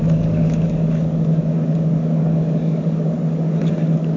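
Steady low hum of a propane burner heating a pot of frying oil, with a few faint rustles.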